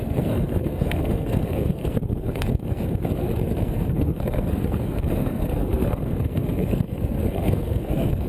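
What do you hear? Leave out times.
Mountain bike descending a rough stone-slab and rock trail: a steady, loud rumble of wind buffeting the microphone, mixed with the bike rattling and clattering over the stones.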